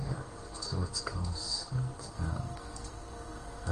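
Computer mouse clicking several times, with soft low thumps from handling on the desk, over a faint steady electrical hum.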